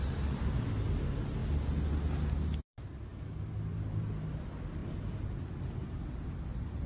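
Street ambience of passing road traffic, a steady rumble and hiss, cut by a brief dropout to silence about three seconds in; after it the background noise goes on with less rumble.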